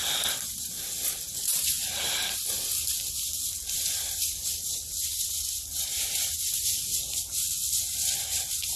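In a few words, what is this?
hound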